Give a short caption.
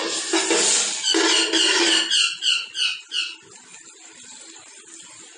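Water poured into a steel pot of simmering moong dal khichuri.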